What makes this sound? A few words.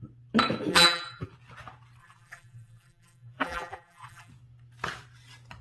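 salad servers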